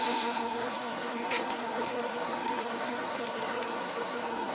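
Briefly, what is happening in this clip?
A steady hum with a constant pitch, and scattered light clicks and taps from hand-tool work on a car heater core's valve and fittings.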